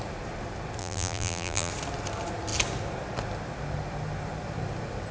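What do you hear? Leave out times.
Light clicks and rustles of a barber handling a straight razor and its blade.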